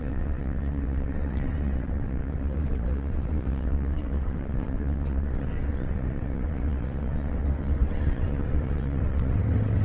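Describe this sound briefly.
Outdoor city ambience.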